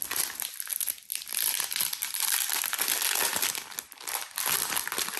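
Small plastic sachet of diamond-painting drills crinkling and crackling as it is worked open by hand, louder about halfway through and again near the end.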